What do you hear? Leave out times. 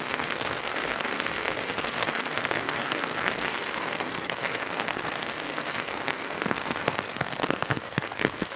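Steady monsoon rain pouring down on fields, a muddy lane and a pond, an even hiss of countless drops.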